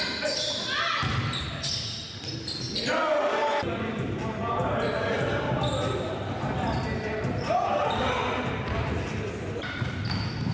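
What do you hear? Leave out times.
Basketball game sounds echoing in a large gym: a ball bouncing on the hardwood floor and players' voices calling out.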